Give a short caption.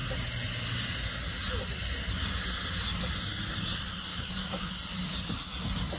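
Steam locomotive letting off steam.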